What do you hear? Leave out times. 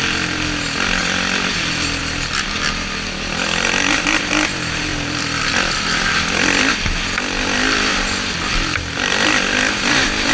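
Sport ATV engine running at low revs.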